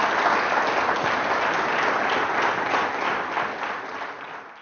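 Audience applauding steadily, easing off a little before being cut off suddenly at the end.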